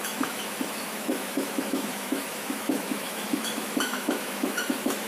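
Marker writing on a whiteboard: a string of short, irregular squeaks and strokes as words are written out.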